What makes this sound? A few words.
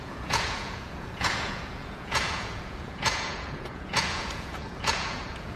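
knocking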